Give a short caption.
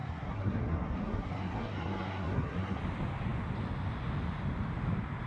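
Boeing 777-300ER's GE90 jet engines passing low on landing approach.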